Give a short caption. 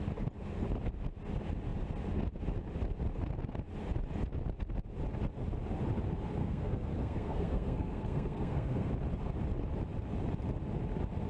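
Willys M38 jeep's four-cylinder flathead engine running steadily at road speed, heard through heavy wind buffeting on an open-mounted GoPro microphone on the windshield frame.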